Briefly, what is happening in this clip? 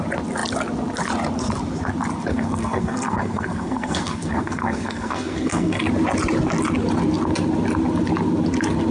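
Dog chewing a Purina DentaLife dental chew stick: repeated wet bites and crunches.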